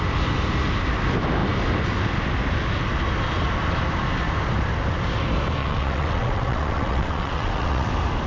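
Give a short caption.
Motorcycle engine running while the bike rides along, under a steady rush of wind and road noise.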